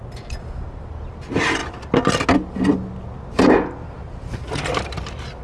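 A hand rummaging through junk in a metal dumpster, with small items clattering and scraping in several short bursts; the loudest comes a little before three and a half seconds in.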